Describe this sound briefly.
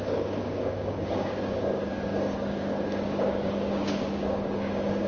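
Steady mechanical hum and drone of a 1974 KONE traction elevator, heard from inside the cab, with a few light clicks.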